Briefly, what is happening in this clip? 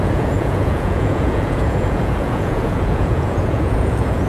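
Distant freight train crossing a long steel truss bridge: a steady low rumble with no breaks.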